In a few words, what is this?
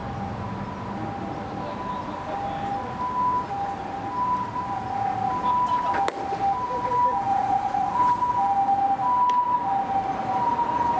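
siren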